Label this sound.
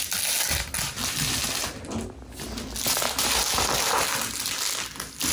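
cat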